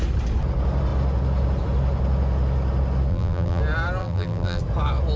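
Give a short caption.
Kenworth W900 semi's diesel engine droning steadily while it drives, heard from inside the cab.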